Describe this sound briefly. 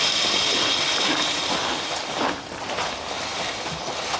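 Steel tines of a horse-drawn spring-tooth harrow dragging through freshly spread crusher-run gravel.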